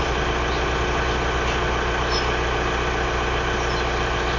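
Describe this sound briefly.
Car engine idling steadily, heard from inside the car, with a few faint bird chirps.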